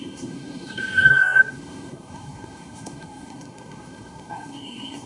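A long-tailed macaque's high, steady squeal lasting about half a second, about a second in, with a short, softer call near the end.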